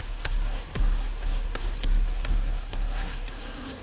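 Stylus writing on a pen tablet: faint, irregular small taps and short scratches as a few words are handwritten, over a low steady hum.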